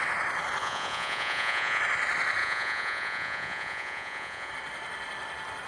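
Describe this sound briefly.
Model freight cars of a long weighted train rolling past on the layout's track: a steady rattle of small metal wheels on the rails.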